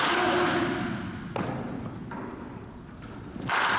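A wooden baseball bat strikes a pitched ball with a loud crack near the end, echoing through the indoor hall. Another loud knock with a long echo comes right at the start, and a short sharp click about one and a half seconds in.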